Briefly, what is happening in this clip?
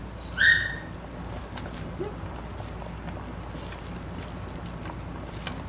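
Broth boiling in a stainless steel pot, a steady bubbling hiss, with scattered clinks and knocks of a metal ladle against the pot.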